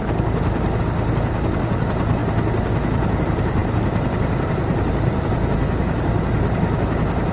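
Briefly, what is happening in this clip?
Fighter jet engines of taxiing F-22A Raptors and F-35A Lightning IIs running with a steady high whine over a rushing roar, the tone shifting at edits along the way.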